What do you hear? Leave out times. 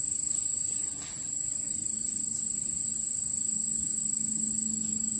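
Insects trilling steadily in the surrounding vegetation, a continuous high-pitched whine.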